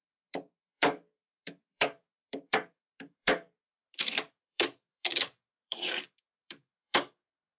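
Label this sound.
magnetic balls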